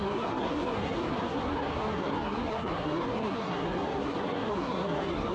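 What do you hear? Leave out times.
Shallow river flowing over a cobble riffle: a steady rush of moving water.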